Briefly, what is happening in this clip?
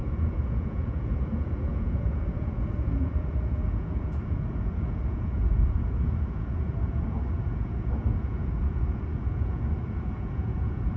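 Cabin noise of an E7 series Hokuriku Shinkansen pulling out of a station: a steady low rumble of running noise with a faint motor whine slowly rising in pitch as the train gathers speed.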